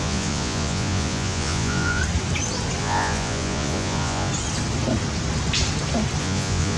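A steady hiss of background noise, with a few faint short squeaks.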